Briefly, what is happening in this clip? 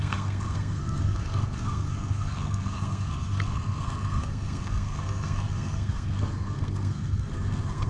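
A small boat engine running steadily at an even, low pitch, with no change in speed.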